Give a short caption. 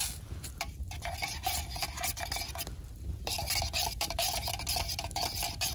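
A utensil stirring coffee in a metal camp pot, scraping and clinking against the pot's sides in two spells with a short pause between them.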